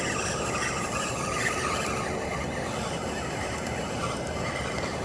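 Fishing reel being cranked to retrieve line on a hooked bass, a steady mechanical grinding of the reel's gears.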